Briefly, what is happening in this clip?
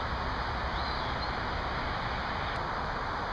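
Steady rushing outdoor background noise, even and heaviest in the low end.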